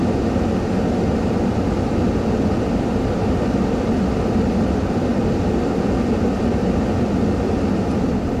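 Steady, even rumble of a vehicle engine idling, heard from inside the parked vehicle's cab.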